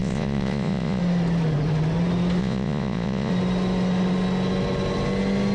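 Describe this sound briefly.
Hyundai i20 WRC rally car's turbocharged four-cylinder engine running hard at high revs, heard from inside the cabin, with tyre and road noise.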